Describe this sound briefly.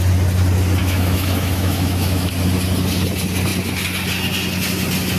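Tractor-driven thresher running steadily while threshing mung bean plants: a constant deep engine hum with an even noisy wash from the machine over it.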